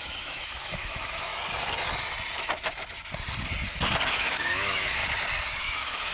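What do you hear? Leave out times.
WPL D12 RC kei truck driving over rough asphalt: its small electric motor whines steadily and its tyres hiss on the grit.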